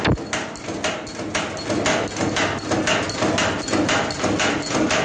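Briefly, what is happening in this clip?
SUMAN wire straightening and cutting machine running, a steady fast clatter of even, repeated clacks as the wire is fed, straightened and cut into short lengths.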